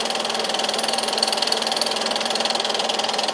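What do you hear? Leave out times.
An 8mm film projector running: its motor and mechanism give a steady, unchanging whir.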